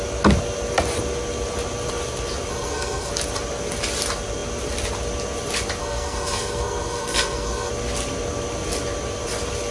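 A shoe stomping on crumbled Sahara dry floral foam: two crunching thumps about half a second in, the first the louder, then only faint scattered ticks over a steady low rumble.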